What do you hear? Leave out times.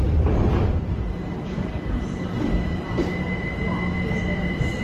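A train passing, its wheels squealing with a steady high tone and clicking over rail joints.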